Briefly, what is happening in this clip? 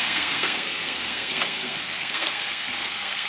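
Hydraulic vertical log band saw cutting through a log fed by its carriage: a loud, steady hiss of the blade in the wood that swells and eases in long waves.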